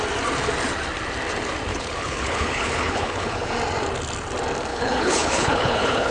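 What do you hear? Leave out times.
Radio-controlled scale crawler trucks, including a 6x6, driving through loose dirt: the steady whine of their electric motors and geartrains.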